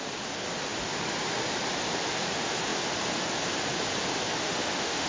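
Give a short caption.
Water pouring over an old mill dam's spillway: a steady, even rush of falling water.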